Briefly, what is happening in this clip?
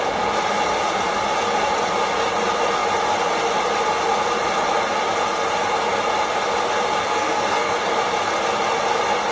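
Kaffelogic fluid-bed coffee roaster running mid-roast: its fan blows hot air up through the roasting chamber in a steady whirr with several fixed tones.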